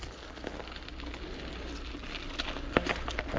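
Bicycle rolling along a dirt and gravel path: tyre crunch and rattle over an even low rumble, with a few sharp clicks near the end.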